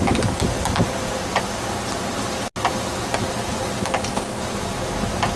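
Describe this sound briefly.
Scattered sharp clicks and ticks at irregular intervals over a steady low background noise.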